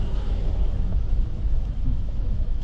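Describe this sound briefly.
Motorcycle ridden slowly over a dirt off-road track, its engine running at low speed under a heavy, uneven low rumble on the microphone.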